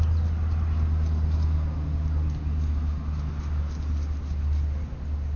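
A steady low rumble, with faint clicks and scrapes of hands working a fish and a scaling tool.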